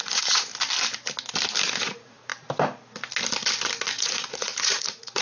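Plastic hockey card pack wrapper crinkling and tearing as it is ripped open by hand, in quick crackly bursts, with one sharp knock about two and a half seconds in.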